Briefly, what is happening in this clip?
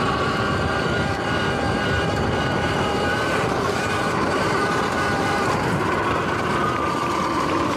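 Sur-Ron X electric dirt bike's motor and freshly replaced chain and sprockets whining while riding.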